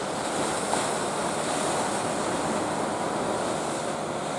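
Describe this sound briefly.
Engines of motorised wooden fishing boats running as they pass through the channel, with the rush of water from their wakes and the surf.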